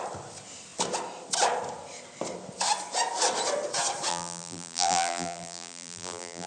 berlin - grimm slide
grimmplatz, slide, rutsche, playground, spielplatz